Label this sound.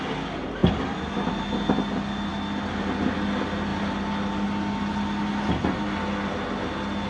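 recovery truck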